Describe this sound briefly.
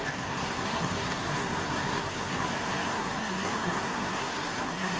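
Heavy diesel engines of Caterpillar D10 pushcat dozers and a 651B wheel tractor scraper, working under load as the dozers push the scraper through its cut. It is a loud, steady drone that holds without a break.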